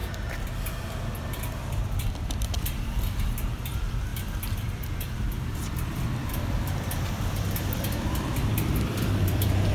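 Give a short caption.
Road traffic going by: a steady low rumble with cars passing, their noise swelling and fading.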